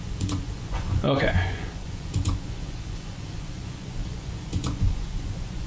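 A few faint single computer mouse clicks, spaced irregularly over several seconds, against near silence.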